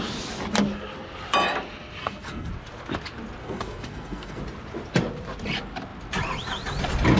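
Scattered knocks, clanks and a squeak as someone climbs aboard a truck-mounted Moffett forklift, with the forklift's engine running steadily underneath. The engine picks up near the end.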